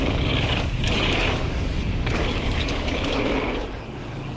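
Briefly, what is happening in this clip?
Mountain bike ridden fast down a dirt trail: heavy wind noise on the microphone and tyres rumbling over dirt and dry leaves.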